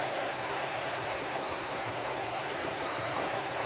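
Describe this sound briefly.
Steady rush of cabin noise inside a jet airliner in flight, the jet engines and air streaming past the fuselage, with faint steady low tones beneath.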